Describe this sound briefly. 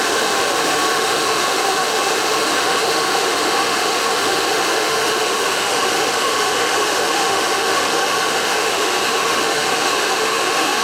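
Gas torch flame burning with a steady hiss, reheating a solder-tinned steel screw blank to sweat-solder a ring onto it.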